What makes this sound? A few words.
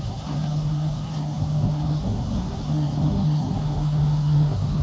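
engine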